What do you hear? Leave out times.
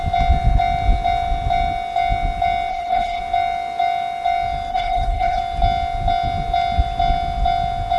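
A Japanese level-crossing warning bell rings without a break, a quick repeating ding on one pitch with overtones.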